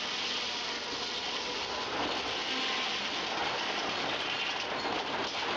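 Old circular sawmill with a top saw running as the carriage carries a log through the spinning blades. It makes a steady, noisy sound that gets a little louder about two seconds in.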